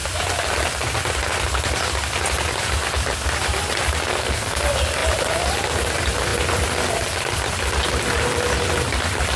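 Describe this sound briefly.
Small fish sizzling and crackling in oil in a pan over a wood fire.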